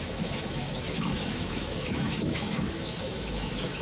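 Steady hiss of running water in the background, as from a tap running into a sink.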